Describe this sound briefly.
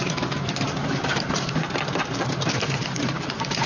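Automated cable assembly line running: conveyor belts and pneumatic tooling make dense, irregular clicking and clattering over a steady hum.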